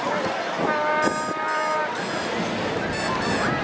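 A vehicle horn honks once, a steady held note lasting about a second, with people talking in the background.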